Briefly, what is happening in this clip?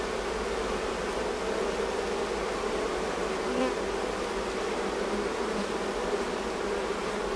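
A crowd of honeybees humming steadily at a hive entrance, as a dense stream of bees walks into the hive.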